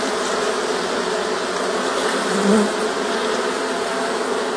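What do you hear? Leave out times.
Steady buzzing hum of a large honeybee colony clustered on its open combs.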